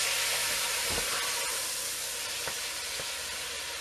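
Ground beef sizzling as it browns in a stainless steel stockpot, stirred with a wooden spoon that knocks against the pot a few times.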